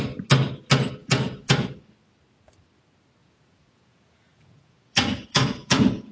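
Hammer striking the end of a knurled steel shackle bolt to drive it out of a trailer leaf-spring hanger. Six quick blows, a pause of about three seconds, then three more, each with a short metallic ring.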